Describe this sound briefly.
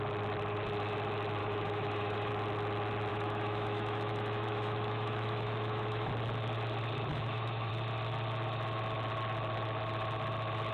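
Motor scooter engine running steadily at cruising speed, heard from on board: a constant, loud drone whose pitch drifts slightly up and down.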